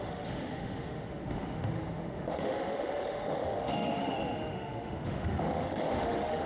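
Racketball rally: the hollow rubber ball cracking off racquet strings and the court walls, a handful of sharp hits about one to two seconds apart, each ringing on in the echo of the enclosed squash court.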